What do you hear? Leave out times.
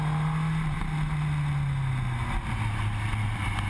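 Yamaha R1 motorcycle's inline-four engine running hard on track, its note rising and falling as the bike accelerates and slows, with a couple of abrupt steps in pitch. A steady rush of wind noise runs underneath.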